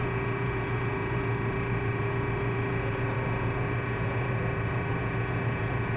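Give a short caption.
GE Monitor Top DR-1 refrigerator's sealed compressor running in its top-mounted motor dome, a steady even hum. It is freshly charged with refrigerant and cooling the cabinet.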